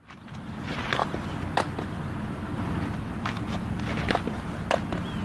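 Steady low background noise with four sharp smacks in two pairs, each about half a second apart. The last and loudest, about four and a half seconds in, is a pitched softball popping into the catcher's mitt.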